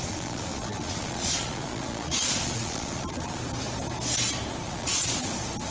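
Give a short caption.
Wheat being scooped and thrown with a grain shovel in a steel bin.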